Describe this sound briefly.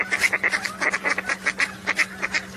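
Recording of whistling duck calls: dense runs of short, high whistled calls with lower notes among them, over a steady low hum.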